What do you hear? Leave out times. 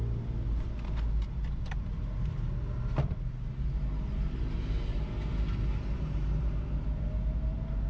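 Car engine and drivetrain heard onboard, a steady low rumble while creeping along at walking pace.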